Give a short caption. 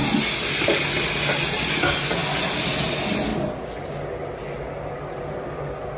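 Tofu blocks frying in hot oil in a wok.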